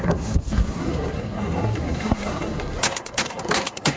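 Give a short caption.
Steady low motor hum on open water with wind on the microphone.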